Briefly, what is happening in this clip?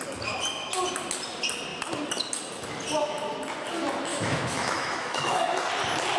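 Table tennis rallies: the celluloid ball clicking repeatedly off rubber-faced bats and the table top, with voices carrying through the hall.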